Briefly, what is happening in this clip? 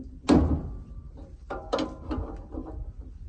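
Metal tools and parts knocking against a combine's steel frame and pulleys during hand repair work.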